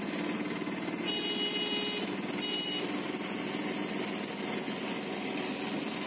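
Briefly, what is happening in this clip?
Auto-rickshaw's small engine running steadily with road noise, heard from inside the moving vehicle.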